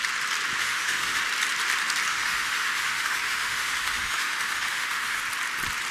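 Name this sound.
audience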